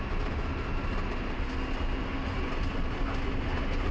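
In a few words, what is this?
bus engine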